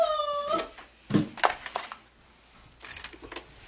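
A drawn-out high whining voice sound for just under a second, then a few sharp knocks and faint clicks from a cardboard box being handled.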